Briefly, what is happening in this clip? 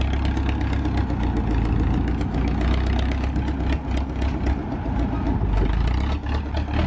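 Belarus MTZ 552 tractor's four-cylinder diesel engine running as the tractor drives past.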